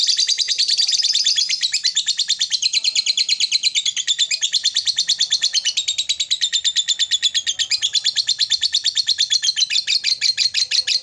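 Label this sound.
lovebird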